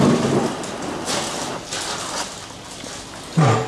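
Soft, breathy noise close to the microphone, fading over the first couple of seconds, then a short low hum near the end as a spoonful of hot leek cream sauce is tasted.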